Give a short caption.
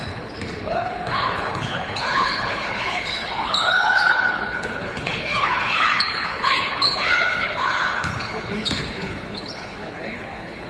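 A basketball being dribbled on a hardwood gym floor, with voices calling out on and around the court.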